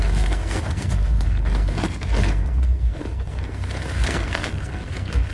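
Rustling and crinkling of a plastic potting-soil bag as soil is scooped out of it to top up a repotted plant, with a low rumble underneath.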